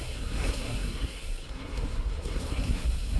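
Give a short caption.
Riding noise from a 2018 Norco Range mountain bike descending a dirt singletrack: tyres rolling over dirt and the bike rattling over bumps, with a few sharp knocks. A heavy, constant low wind rumble on the microphone runs underneath.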